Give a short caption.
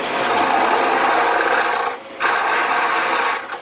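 Wood lathe running while a hand-held turning tool cuts into the inside of a spinning square bowl blank.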